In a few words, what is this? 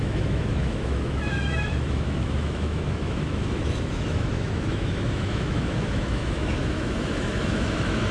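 traffic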